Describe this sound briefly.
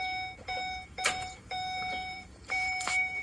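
2009 Ford E-250 Econoline's dashboard warning chime beeping over and over, a steady single-pitched tone in beeps of uneven length.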